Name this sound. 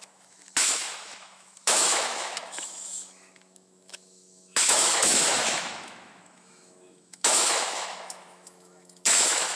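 pistol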